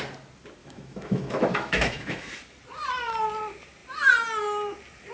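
A Siamese cat meowing three times in quick succession, each call loud and falling in pitch, calling insistently to its owner. Before the calls comes a stretch of rustling with a thump as a fleece blanket is dragged down from the cat tree.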